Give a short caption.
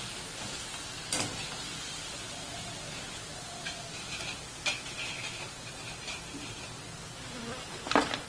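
Battered mushrooms deep-frying in hot oil in a wok, a steady sizzle, with a few light clicks of a wire strainer against the pan.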